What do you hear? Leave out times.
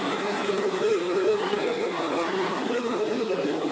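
A field of late model stock cars racing around a short oval, several V8 engines running at once, their pitch rising and falling as the cars go around.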